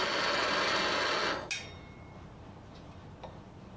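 Hand-held propane torch burning with a steady hiss, cut off suddenly with a click about one and a half seconds in as the flame is shut off.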